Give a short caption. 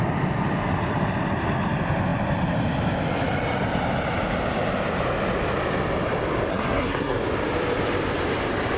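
Airbus A380 jet engines on landing approach.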